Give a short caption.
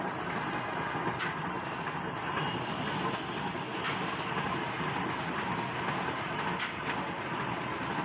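Centrifugal concrete pipe-spinning machine running: a steel pipe mould turning on its drive wheels with a steady, dense mechanical noise as concrete mix is shovelled in, with occasional sharp clicks.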